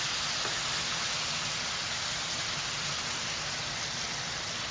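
Chicken pieces sizzling on a hot grill pan as a honey apricot glaze is brushed over them: a steady hiss.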